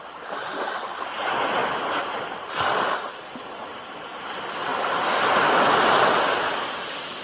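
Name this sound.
ocean waves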